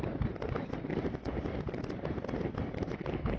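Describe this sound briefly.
Fireworks going off: a dense, unbroken run of crackling pops and bangs.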